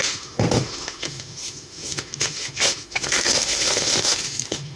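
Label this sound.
packaging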